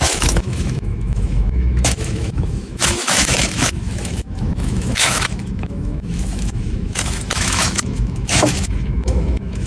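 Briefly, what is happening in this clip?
Plastic bag and food wrappers crinkling and crackling in sharp, irregular bursts, with crunchy bites into a fried chicken and fries wrap.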